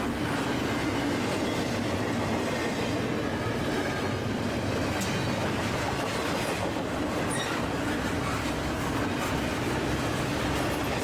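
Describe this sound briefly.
Double-stack intermodal well cars of a freight train rolling past at about 44 mph: a steady, loud rumble and rattle of steel wheels on the rails.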